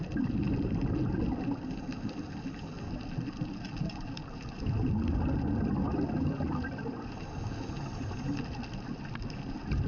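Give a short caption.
Scuba diver breathing through a regulator underwater.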